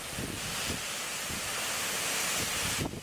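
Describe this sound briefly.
Steady rush of falling water from the Krimml Waterfalls, partly iced over.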